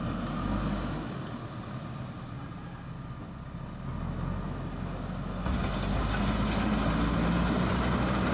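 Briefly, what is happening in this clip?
JCB backhoe loader's diesel engine running as the machine pushes and levels loose soil with its front bucket.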